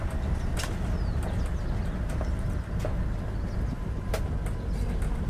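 Steady low rumble of a moving vehicle heard from inside the cabin, engine and tyre noise on a rural road, with a few short knocks and rattles.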